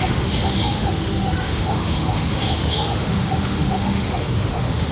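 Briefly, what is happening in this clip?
Birds chirping: short high chirps come scattered throughout, over a steady, fast run of evenly repeated low notes and a low background rumble.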